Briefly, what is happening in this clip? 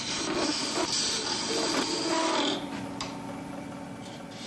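A hand-held turning tool scraping and cutting a spinning solid brass workpiece on a wood lathe. It makes a harsh, uneven rasping that swells and eases as the tool bites and lifts, with a faint high squeal now and then.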